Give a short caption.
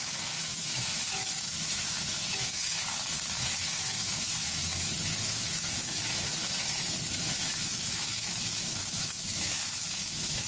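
Okra pods stir-frying in hot oil in a nonstick wok.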